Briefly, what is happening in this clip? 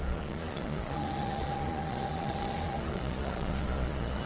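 KMC-718N automatic cloth cutting machine running: a steady mechanical hum and rumble amid the noise of a busy exhibition hall.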